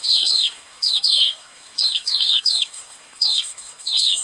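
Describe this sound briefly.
A colony of kecial kuning (yellow white-eyes) chirping together in fast, busy runs of short, high chirps, with brief lulls now and then. This is a colony-call recording used as a masteran, played to coax caged white-eyes into calling and opening their beaks.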